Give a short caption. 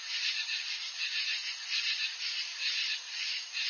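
Chorus of katydids calling.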